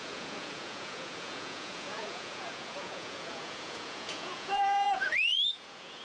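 Steady rushing noise of wind or water, with a person yelling near the end: a held loud note that turns into a sharply rising whoop and stops abruptly.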